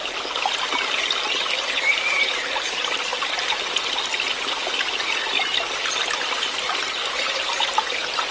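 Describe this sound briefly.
Running water, a steady trickling stream, even and unbroken throughout.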